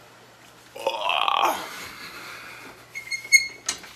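A man's brief throaty vocal sound, just under a second long, about a second in. Near the end come a few quick high-pitched pips and a couple of sharp clicks.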